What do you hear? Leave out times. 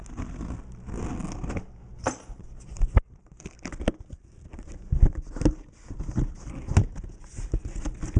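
A shipping package being unpacked by hand: crinkling and rustling of plastic wrapping and bubble wrap, with irregular sharp clicks and knocks from handling the box.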